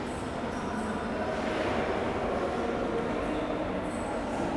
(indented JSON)
{
  "title": "Nossa Senhora do Pópulo, Portugal - Near the stairs",
  "date": "2014-03-03 17:07:00",
  "description": "Recorded with a ZoomH4N. Chatting, footsteps, doors, beeps.",
  "latitude": "39.40",
  "longitude": "-9.14",
  "timezone": "Europe/Lisbon"
}